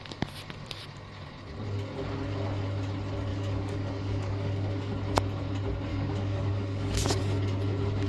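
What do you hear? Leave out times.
Early-1970s V-Zug Adora 4 washing machine in its wash cycle.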